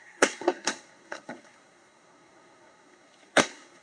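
Several sharp knocks in the first second and a half, then one loud sharp thud about three and a half seconds in, a plastic water bottle landing on the ground after being flipped.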